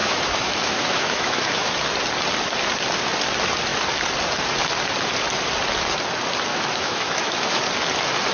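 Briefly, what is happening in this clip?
Steady rain falling on a hard surface, an even hiss dotted with many separate drop hits.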